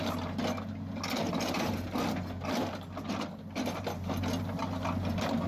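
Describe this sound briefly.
HİDROMEK backhoe loader's diesel engine running under load while its backhoe bucket digs and scrapes through rocky soil, with stones knocking and clattering against the bucket.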